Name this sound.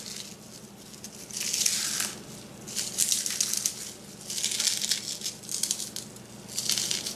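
pork rinds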